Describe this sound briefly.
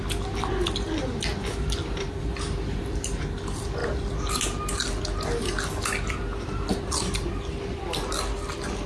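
People chewing and biting food close to the microphone, with many short crunchy clicks and mouth sounds scattered throughout, over a faint steady hum.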